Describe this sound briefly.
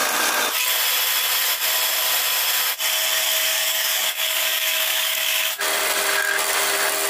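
Small steel parts clicking and tapping as they are handled.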